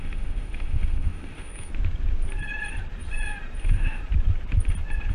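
Singlespeed hardtail mountain bike descending a rocky forest trail: a steady rumble of tyres on dirt and stones with frequent knocks and rattles as the rigid rear end takes the bumps. There are a few short high-pitched squeals about two to three seconds in.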